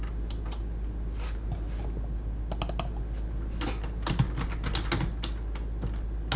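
Typing on a computer keyboard: scattered keystrokes, with quick runs about two and a half and three and a half to four and a half seconds in, over a steady low hum.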